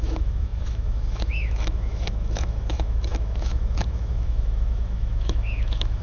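Small wet clicks and squelches of fingers and a small blade working inside a plucked dove's body cavity as the intestines are pulled out. A steady low hum runs underneath, and two short high chirps come about one and a half and five and a half seconds in.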